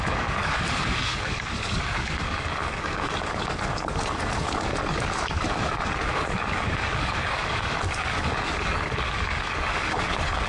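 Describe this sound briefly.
Fat-tyre bike rolling over a loose gravel track, heard through a handlebar-mounted action camera: a steady low rumble of tyres and vibration, with many small clicks and rattles of stones and bike parts.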